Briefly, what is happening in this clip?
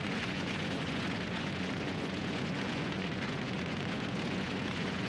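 BA-810 hydrogen peroxide/kerosene liquid rocket engine in a static test firing, a steady, unbroken rush of noise at an even level throughout the burn.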